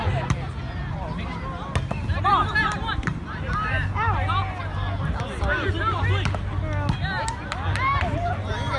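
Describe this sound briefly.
A volleyball being struck by hands and forearms during a rally: about five sharp smacks spread through the stretch.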